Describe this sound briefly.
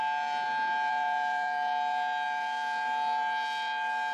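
Emergency alert alarm: a steady, siren-like chord of two close tones, held without rising or falling.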